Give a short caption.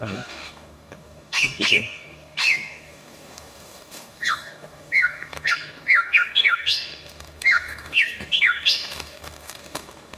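Superb lyrebird singing a rapid, varied run of mimicked bird calls: clear whistles, sweeping notes that slide down in pitch, and harsher squawk-like calls, one after another with short gaps.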